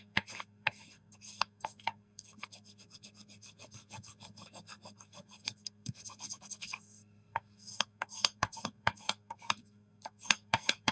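Hands rubbing and smoothing freshly glued book pages flat on a tabletop, pressing them so the glue bonds: a run of short, papery swishes, quicker in the first half, with a brief pause about two-thirds through.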